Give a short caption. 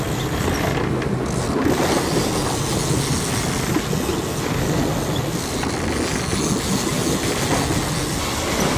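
Steady rushing noise of wind and sea on an open boat deck.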